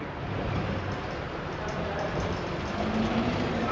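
Vintage tram running along the rails: a steady, mostly low noise of wheels on track.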